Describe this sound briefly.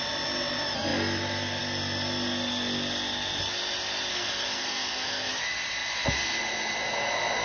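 Dyson V15 Detect cordless stick vacuum running with a steady high-pitched whine while it sucks up a large clump of long hair.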